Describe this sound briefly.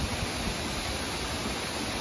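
Steady rushing of a tall waterfall pouring down a rock face onto rocks and into a pool.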